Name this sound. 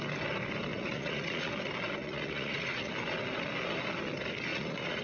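explosion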